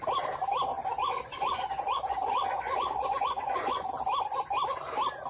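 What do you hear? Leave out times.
White-breasted waterhen calls.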